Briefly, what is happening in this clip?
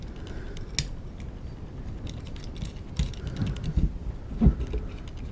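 Hands handling and fitting together the frame arms and brushless motors of a two-axis camera gimbal: scattered small clicks, taps and rattles of the parts.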